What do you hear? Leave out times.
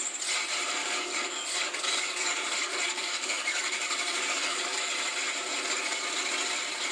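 4x4 mud truck's engine running steadily, heard loud from inside the cab.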